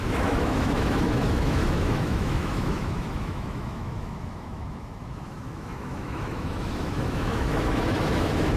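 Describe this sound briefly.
Small sea waves breaking and washing up a pebble beach.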